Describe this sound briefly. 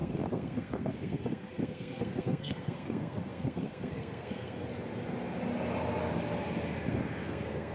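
Outdoor road ambience: motor traffic passing.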